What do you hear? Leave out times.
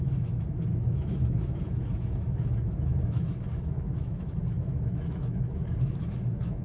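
Steady low rumble of a Czech Railways sleeper car running at speed, the rolling noise of wheels on rail heard from inside the closed compartment.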